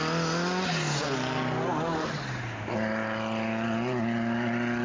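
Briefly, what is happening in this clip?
Renault R5 Turbo's turbocharged four-cylinder engine revving hard and easing off again and again as the car is driven through a cone slalom, with tyre squeal.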